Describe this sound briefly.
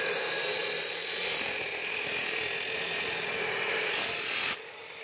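Abrasive cut-off saw (chop saw) cutting through the steel barrel of a homemade gun, a loud, steady grinding and screech of the abrasive wheel on metal.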